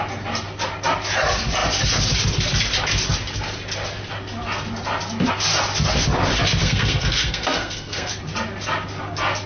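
A dog playing, with barking and rough, throaty vocal stretches twice, and many sharp clicks and scuffs around them.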